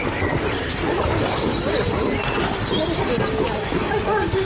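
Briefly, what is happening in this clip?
Hoofbeats of a horse cantering on a sand arena, with people talking in the background.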